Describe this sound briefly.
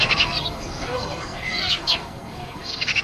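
Small songbirds singing.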